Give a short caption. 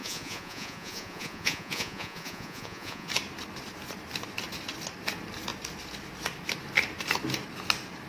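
Tarot and oracle cards shuffled by hand.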